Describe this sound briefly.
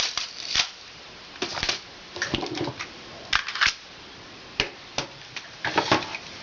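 Plastic airsoft pistol being handled and worked: scattered sharp clicks, rattles and short scrapes at irregular intervals.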